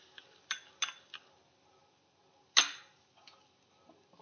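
Metal spoon stirring a flour paste in a glass bowl, clinking against the glass a few times in the first second and a half, with one louder clink near three seconds in.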